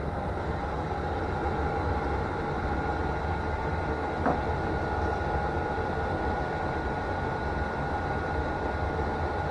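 Portable Chinese diesel air heater running steadily as it warms up to nearly full power, a low steady running noise with a thin steady whine over it. One brief click about four seconds in.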